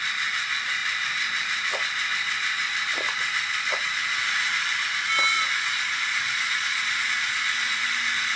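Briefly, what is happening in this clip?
Sound-fitted Hornby class 08 diesel shunter model playing its diesel engine sound steadily through its small onboard speaker as it runs slowly along the track.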